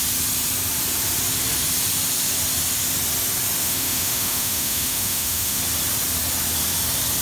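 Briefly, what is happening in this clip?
Steady spraying hiss from a tool working over a plastic headlight lens during restoration, with a faint steady hum beneath.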